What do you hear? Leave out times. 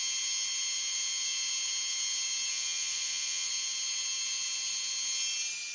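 Mill-drill running an end mill through a 4140 steel bar: a steady high-pitched machine whine.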